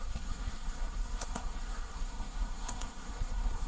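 Two double clicks of a computer mouse, about a second and a half apart, over a low steady room hum.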